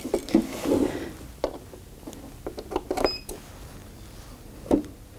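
Scattered clicks, knocks and rustles of a power cord being handled, unplugged and plugged into a portable power station's outlet, with a sharper knock about five seconds in and a brief high tone about three seconds in.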